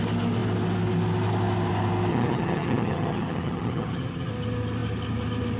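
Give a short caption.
John Deere 7200 self-propelled forage harvester and the John Deere tractors running alongside it under load, a steady engine hum with the rushing of chopped maize being blown into the trailer.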